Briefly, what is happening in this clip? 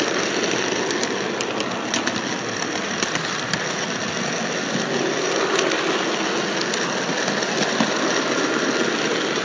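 Model train running along layout track: a steady mechanical whir with a thin high whine, broken by sharp clicks as the wheels cross rail joints and turnouts.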